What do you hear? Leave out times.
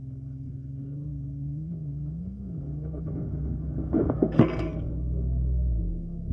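Race car engines on a grass track.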